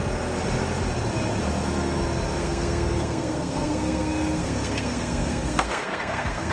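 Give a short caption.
Diesel engine of a wheel loader running steadily under load as it carries a steel frame on its forks.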